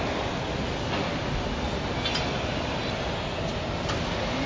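Steady mechanical rumbling noise with a few faint clicks.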